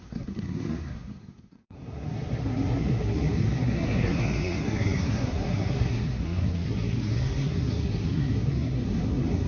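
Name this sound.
motorcycle engine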